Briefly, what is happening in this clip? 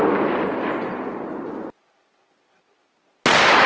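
Demolition charges detonating.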